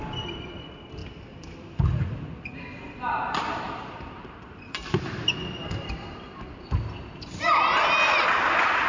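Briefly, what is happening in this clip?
Badminton rally in an indoor hall: sharp racket strikes on the shuttlecock and low thuds of feet landing on the court.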